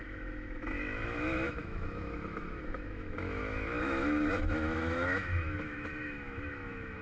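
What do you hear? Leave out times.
1985 Yamaha IT200's two-stroke single engine revving up and down as the bike is ridden over rough trail, with clatter and several sharp knocks from the bumps.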